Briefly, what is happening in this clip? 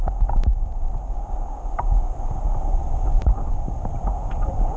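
Shallow river current over a rocky bed heard from underwater: a steady low rumble and muffled rush, with scattered sharp clicks.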